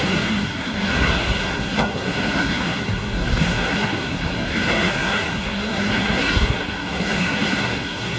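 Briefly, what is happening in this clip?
Freight train wagons rolling past at speed.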